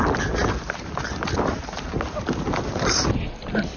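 Running footsteps thudding irregularly on soft beach sand, with wind rumbling on the microphone.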